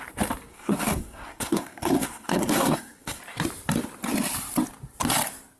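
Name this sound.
snow shovel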